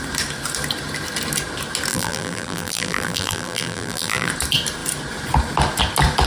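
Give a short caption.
Kitchen work sounds: scattered light clicks and knocks.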